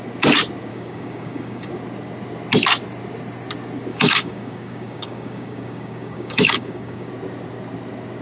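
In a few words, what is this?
clicks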